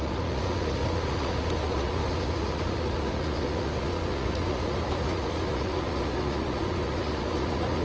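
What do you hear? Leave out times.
Steady engine noise and road rumble of a coach bus driving on the highway, heard inside the passenger cabin.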